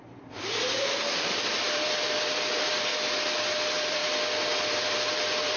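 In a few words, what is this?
vacuum cleaner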